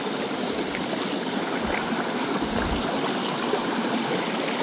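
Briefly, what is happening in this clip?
Water of a small stream flowing steadily, growing slowly louder, with a few sharp clicks.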